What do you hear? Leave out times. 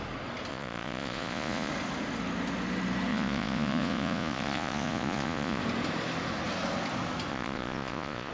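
Cars driving off and passing close by one after another, engines running.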